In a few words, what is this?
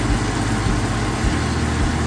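frying food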